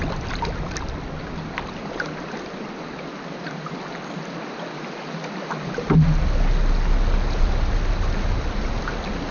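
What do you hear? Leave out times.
A canoe moving down a river: steady water noise around the boat.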